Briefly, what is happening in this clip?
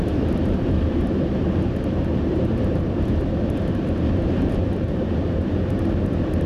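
Steady road and engine noise heard inside a car's cabin while driving on a highway: an even, low rumble of tyres and engine that holds level throughout.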